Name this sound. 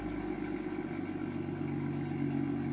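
car engine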